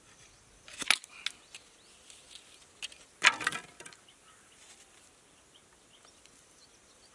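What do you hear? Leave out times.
A large curved knife striking and cutting into a green wooden stick: several sharp cuts.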